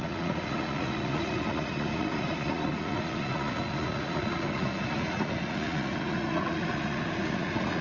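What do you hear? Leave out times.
Heavy diesel engine of a motor grader running steadily under load, with a continuous grinding rumble from the machine working gravel.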